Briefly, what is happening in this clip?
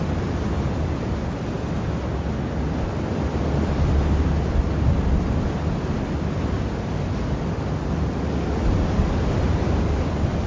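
Sea wash churning behind the stern of a cross-channel ferry: a steady rushing of water with a low rumble beneath it, swelling and easing slowly.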